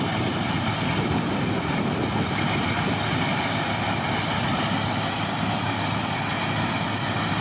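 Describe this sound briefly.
Railway ballast cleaning machine at work: its engines and digging and conveyor machinery run steadily while it throws out old ballast and spoil.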